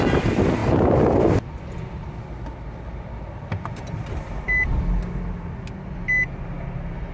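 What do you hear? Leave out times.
Street traffic noise with wind buffeting the microphone.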